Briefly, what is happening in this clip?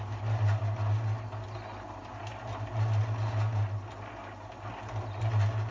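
Mini concrete mixer running, its motor humming as the drum turns.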